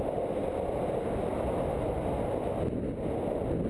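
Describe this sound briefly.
Airflow buffeting the microphone of a camera carried in free flight: a steady, loud rushing noise with no break.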